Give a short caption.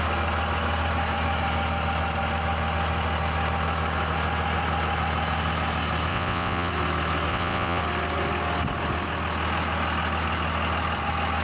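2001 Dodge Ram 2500 pickup's engine idling steadily, with a couple of brief clicks late on.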